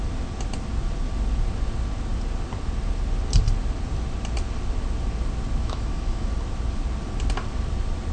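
Sparse clicks of a computer mouse and keyboard, about seven in all with several in quick pairs, as PCB tracks and vias are placed in KiCad, over a faint steady hum.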